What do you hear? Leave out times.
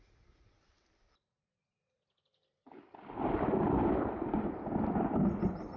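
Thunder: a low rumble fades away.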